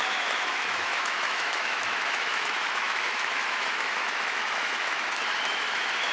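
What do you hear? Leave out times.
Audience applauding steadily and continuously.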